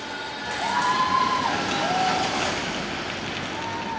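Steel roller coaster train running along its track, heard from beside the ride. The sound swells about a second in, and three short rising-then-falling tones come through at about one, two and four seconds in.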